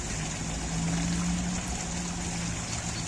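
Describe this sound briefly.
Water pouring steadily from a spout in a stone wall, splashing onto a heap of rocks and trickling away along a gutter.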